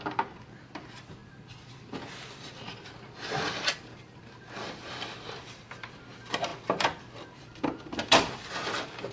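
Plastic top of a Bilantan BirdHI bird feeder being pushed and worked onto its plastic hopper: scraping and rubbing of plastic on plastic, then several sharp clicks and knocks in the second half.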